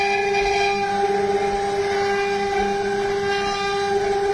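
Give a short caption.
CNC router spindle running at a steady high-pitched whine with several overtones while its engraving bit carves a turning wooden workpiece, over a rough noise of cutting.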